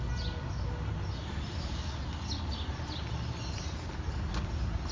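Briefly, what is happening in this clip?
Car engine running at low revs with a deep, steady sound, and short high chirps scattered through.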